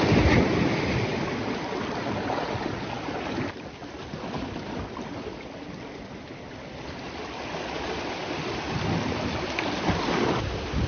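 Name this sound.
water splashing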